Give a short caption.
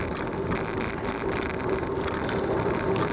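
Bicycle rolling over a dirt and gravel road: tyres crunching, with scattered clicks and rattles over a steady hum.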